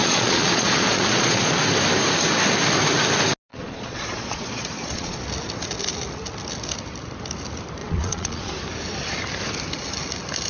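Steady rush of a fountain's splashing water for about four seconds, cutting off abruptly. Then a much quieter stretch of small scattered clicks and patters as sand and small pebbles trickle from a hand onto a pebble beach.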